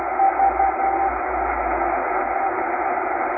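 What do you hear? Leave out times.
Weak Morse code channel marker from maritime coast station SVO, received in upper sideband on a shortwave portable.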